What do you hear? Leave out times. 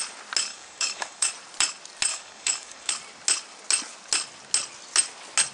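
A hammer driving a stake into the ground.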